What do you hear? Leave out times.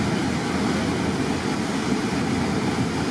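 Steady rush of water jetting from a flood pump's discharge hose, with the pump's engine running underneath.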